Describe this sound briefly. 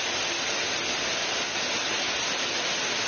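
Heavy rain pouring steadily onto wet, puddled ground, a loud even hiss that holds level throughout.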